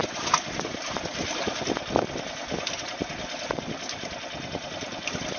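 Boat outboard motor idling steadily, with scattered clicks and knocks over it.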